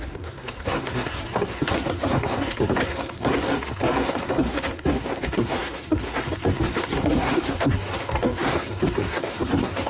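Irregular crunching, knocking and rustling as a hand rummages through things in a cardboard box.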